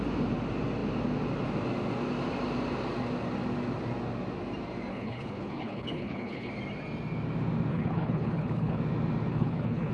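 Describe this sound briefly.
V/Line diesel locomotive working its passenger train, the engine running steadily under loud rail and wheel noise.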